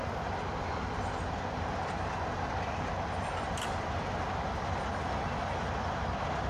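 A diesel train running with a steady low rumble, and one sharp click about three and a half seconds in.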